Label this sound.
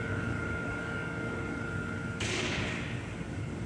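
bang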